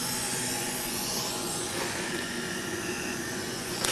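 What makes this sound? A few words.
hot air station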